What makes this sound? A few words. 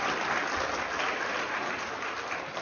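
applause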